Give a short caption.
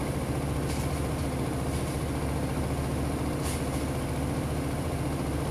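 Panasonic Ag+ 16 kg top-load washing machine in its spin cycle, the drum spinning a load of towels fast with a steady motor and drum hum.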